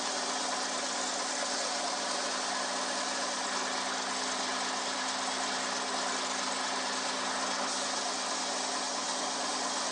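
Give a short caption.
Stationary belt sander running steadily, its motor humming under the hiss of a wooden box being sanded on the moving belt.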